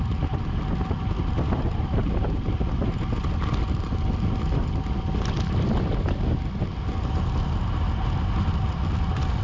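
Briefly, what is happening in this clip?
Steady wind and road noise picked up by a camera mounted on a racing bicycle at race speed, with a faint steady high tone and scattered light clicks.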